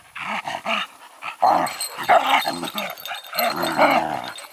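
Dogs play-fighting, growling in three rough bouts as they wrestle.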